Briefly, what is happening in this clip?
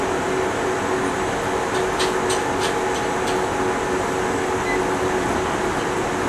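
Interior running noise of a chopper-controlled Nagoya Municipal Subway 3000 series train travelling between stations.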